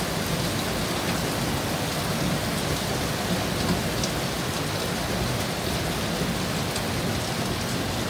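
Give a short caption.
Heavy rain falling steadily, a dense even hiss with scattered drops ticking close by.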